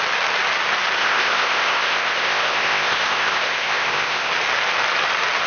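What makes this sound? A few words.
rain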